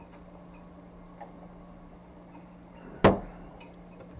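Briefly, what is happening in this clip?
A fork clinks against a plate now and then over a steady low hum.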